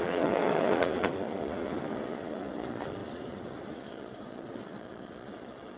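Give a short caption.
Passenger coaches of a steam train rolling past at close range, with wheels clattering over the rail joints.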